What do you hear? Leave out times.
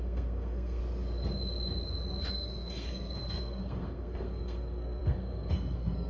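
Taiwan Railways EMU800 electric multiple unit running, heard from inside the driver's cab: a steady rumble of wheels and motors with scattered clicks as the wheels cross rail joints and points.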